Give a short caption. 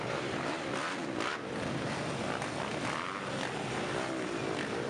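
Many off-road trail motorcycles riding past slowly in a procession, their engines running together in a dense, steady drone, with individual bikes revving up and down.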